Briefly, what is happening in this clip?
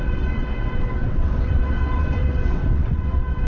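Street traffic rumbling, with a steady high-pitched tone and several overtones that breaks off and comes back several times.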